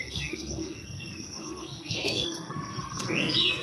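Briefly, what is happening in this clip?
Small birds chirping repeatedly in short calls, over a steady high-pitched whine, with a few faint clicks.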